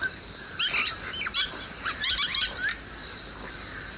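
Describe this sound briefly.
Pig grunting.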